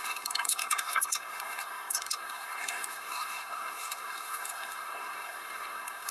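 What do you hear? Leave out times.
Masking paper and tape being handled: faint, scattered crinkles and clicks.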